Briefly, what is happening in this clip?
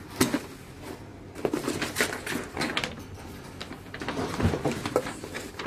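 Cardboard box being handled and opened by hand: irregular rustling, scraping and sharp taps of cardboard and packaging.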